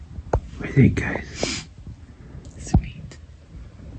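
Hushed whispering between hunters, then a single sharp click about three seconds in.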